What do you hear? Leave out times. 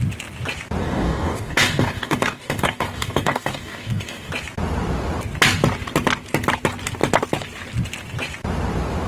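Toothpaste tubes being crushed under a car tyre: a dense run of sharp cracks and crackling.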